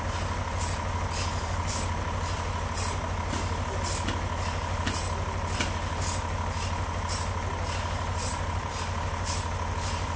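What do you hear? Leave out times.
Bandsaw mill running: a steady low hum under a steady high whine.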